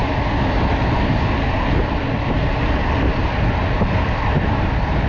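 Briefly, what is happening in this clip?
Steady wind noise buffeting the microphone of a camera on a mountain bike ridden fast on asphalt, mixed with the rumble of the bike's tyres on the road surface.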